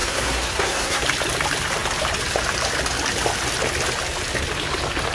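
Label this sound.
fountain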